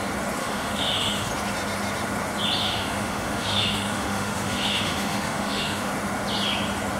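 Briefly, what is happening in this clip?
Carolina chickadees calling at the nest box.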